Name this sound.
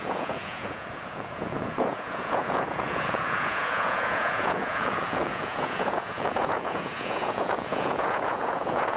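aircraft engine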